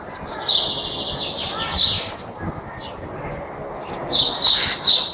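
Small birds chirping in several runs of high notes, the busiest near the end.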